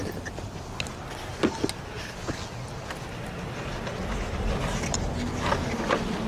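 Small items being handled in a plastic storage tote: a few sharp clicks and clinks of a glass bottle and metal jewelry, over a low rumble that grows about three and a half seconds in.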